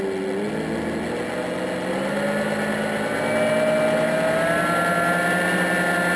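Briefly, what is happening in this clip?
Tidalforce S-750 electric front hub motor spinning up unloaded, with no rim fitted, in turbo mode.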